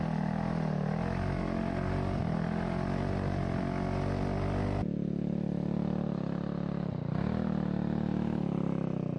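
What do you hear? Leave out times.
Small single-cylinder go-kart engine running hard off-road, its pitch rising and falling as the throttle is worked, with sudden jumps in the sound where the footage is cut.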